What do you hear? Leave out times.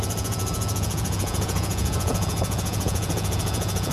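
Helicopter engine and rotor noise heard from inside the cabin: a steady, loud drone with a strong deep hum.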